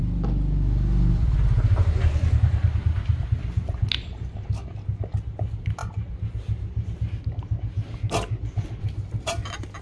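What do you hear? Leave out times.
A dog eating from a stainless-steel pot, a run of rhythmic lapping and chewing with sharp clinks of metal.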